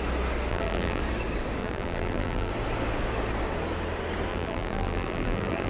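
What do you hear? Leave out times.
Wind rumbling on the microphone over the steady wash of surf.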